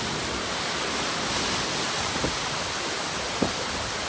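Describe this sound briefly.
Ocean surf breaking and churning over a rocky shore: a steady wash of white water.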